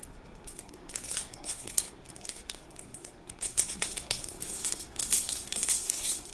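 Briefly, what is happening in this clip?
Crinkling and crackling of plastic candy wrappers with twisted ends being worked open by gloved hands.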